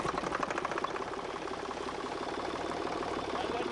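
Diesel tractor engine running steadily at idle, with a fast, even clatter of firing strokes. The sound drops out for an instant right at the start.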